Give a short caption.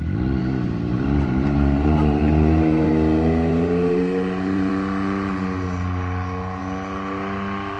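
2019 Can-Am Maverick X3 side-by-side's turbocharged three-cylinder engine running and accelerating, its pitch climbing in sweeps as it revs up.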